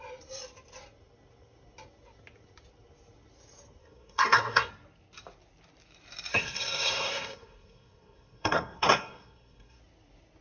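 Kitchen clatter of pots and utensils: a wire whisk clicks in a pan briefly, a loud metallic clatter comes about four seconds in, then dry penne pours into a stainless steel pot of boiling water with a rattling rush for about a second, followed by two sharp clinks.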